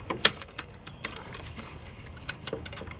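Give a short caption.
Scattered clicks and knocks of hands handling the plastic parts and clips at the front of a Jeep Renegade's engine bay.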